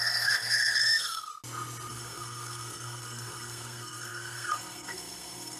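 CNC milling machine drilling holes in a sand-cast V-twin engine casing with a 5 mm drill under flood coolant: a steady high spindle whine with cutting noise. It cuts off abruptly about a second in and carries on at a lower pitch, with one brief sharp spike near the end.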